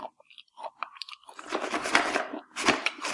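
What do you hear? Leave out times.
A person chewing a mouthful of two crisp baked chocolate-flavoured banana chips at once.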